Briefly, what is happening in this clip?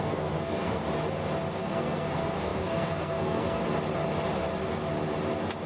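Twin turboprop engines of a BAe Jetstream 31, Garrett TPE331s, running steadily as the aircraft taxis, heard from the cockpit. Their steady drone is made up of several held tones over a rushing noise.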